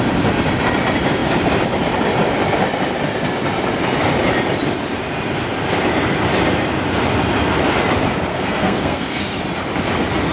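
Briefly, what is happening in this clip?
Freight train tank cars and flatcars rolling past close by: a steady rumble of steel wheels on the rails with clickety-clack over rail joints.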